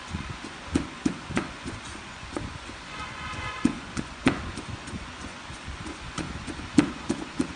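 Wooden pestle pounding and mashing sweet potato in a ceramic bowl: irregular dull thuds and knocks, a few of them sharper where the wood strikes the bowl.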